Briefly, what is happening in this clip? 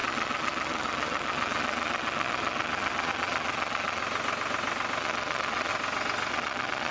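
Case IH JX80 tractor's diesel engine running steadily at low revs as the tractor creeps through shallow water and mud close by.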